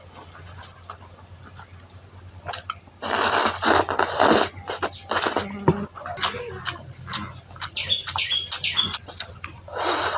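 Close-miked eating of vermicelli noodles: quiet at first, then a loud slurp of noodles, followed by chewing with scattered wet mouth clicks and a second shorter slurp near the end.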